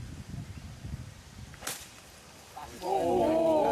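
One sharp crack of a golf club striking the ball, a little under two seconds in. About a second later several spectators' voices start up at once and get louder.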